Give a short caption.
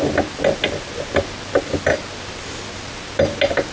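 Small metal clicks and taps of a new U-joint cross and its bearing cap being worked by hand into a front axle shaft yoke.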